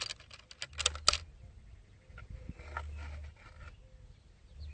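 A quick run of sharp clicks and knocks in the first second and a half, then a few faint ticks, over patches of low rumble.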